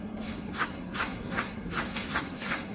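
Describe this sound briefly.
Pulsed TIG cold welding machine firing arc pulses. First come a few separate sharp zaps as single tack points are laid.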